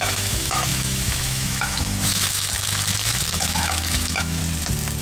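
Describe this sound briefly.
Chopped yellow onions scraped from a plate into two hot oiled woks, sizzling and frying, with the spatula clicking against the plate and wok.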